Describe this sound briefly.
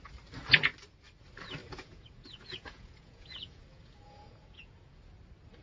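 Young chickens giving faint, scattered short peeps and soft clucks.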